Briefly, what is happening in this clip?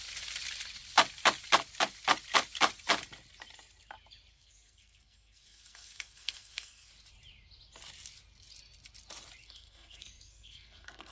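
Dried poppy seed heads and brittle stalks rattling and crackling as the bundle is shaken upside down over a plastic tub, seeds spilling out.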